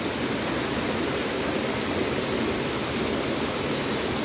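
Small stream running over rocks and trickling down little cascades into a pool: a steady rush of water.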